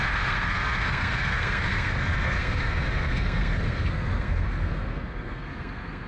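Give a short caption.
A train passing close by, a loud steady rumble and rolling noise of wheels on rails.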